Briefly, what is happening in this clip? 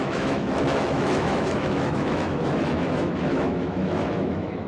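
Jet noise from a HAL Tejas light fighter's single GE F404 turbofan as the aircraft flies past in a display.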